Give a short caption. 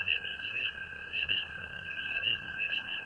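Chorus of frogs calling at a lake at dusk.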